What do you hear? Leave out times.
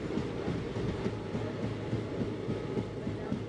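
Passenger train running along the track, its coach wheels clattering over rail joints in a rapid, regular rhythm over a steady low rumble.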